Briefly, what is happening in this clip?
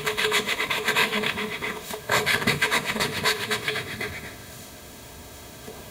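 A coin scraping the coating off a paper scratch-off lottery ticket.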